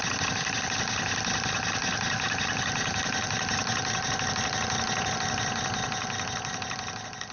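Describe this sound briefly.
Bassett-Lowke live-steam model Burrell traction engine running under steam.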